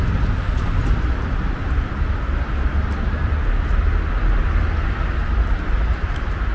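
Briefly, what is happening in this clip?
Steady low outdoor rumble with an even hiss above it, unbroken throughout.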